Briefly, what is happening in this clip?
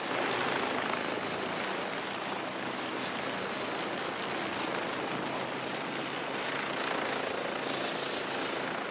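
A jet airliner landing.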